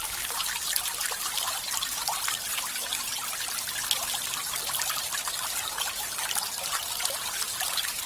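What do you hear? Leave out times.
Small garden pond fountain running: a spray jet of water falling back onto the pond surface in a steady splashing patter of droplets.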